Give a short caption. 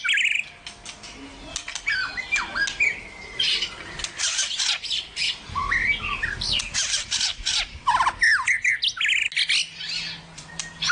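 White-rumped shama (murai batu) giving its aggressive fighting calls, 'kretekan' and 'tembakan'. These are rapid crackling clicks mixed with quick up-and-down whistled sweeps, coming in repeated bursts.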